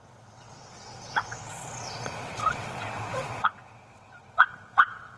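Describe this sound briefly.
Turkey yelping.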